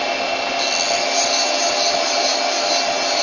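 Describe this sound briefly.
CNC lathe standing by with its spindle stopped: a steady machine hum with several fixed tones.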